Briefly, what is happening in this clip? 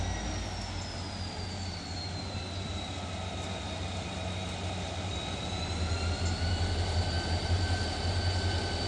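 Korail diesel locomotive running with a deep steady engine rumble under a high whine. The whine dips and rises.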